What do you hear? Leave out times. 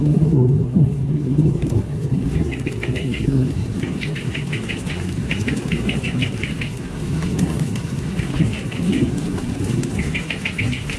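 Steady rain falling.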